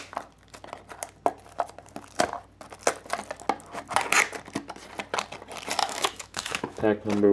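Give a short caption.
Cardboard trading-card mini boxes being handled and cut open with a knife: irregular scrapes, taps and crinkling and tearing of the wrapping.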